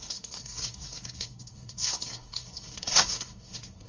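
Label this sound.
card pack wrapper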